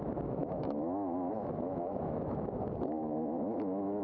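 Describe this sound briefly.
250-class dirt bike engine ridden hard off-road, its revs swinging up and down constantly with the throttle. A few sharp clicks and knocks cut through.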